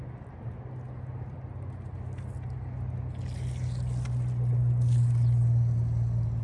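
Outdoor river ambience: a steady low rumble under the rushing noise of flowing water, growing louder through the first five seconds, with a couple of brief hissy splashes around the middle.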